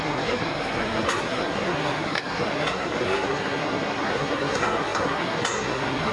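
Steady rush of flowing river water, with a few sharp clinks as the lead-weighted cast net is gathered and thrown.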